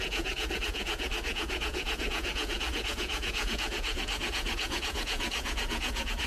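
Bahco Laplander folding saw cutting into a firewood round in quick, even strokes, several a second, with a steady rasp of the teeth in the wood.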